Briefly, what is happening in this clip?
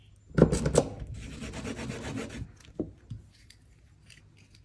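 A few light knocks of small tools being handled on a desk mat.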